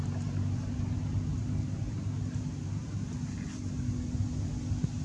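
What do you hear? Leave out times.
Steady low engine drone.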